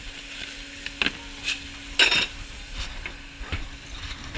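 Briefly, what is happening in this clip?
Restaurant kitchen ambience: a steady hum and hiss with scattered clatters and clicks of trays and utensils.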